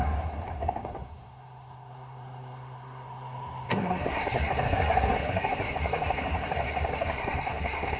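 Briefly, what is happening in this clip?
Cummins 250 non-turbo six-cylinder diesel, helped with ether starting fluid, being cranked by its starter.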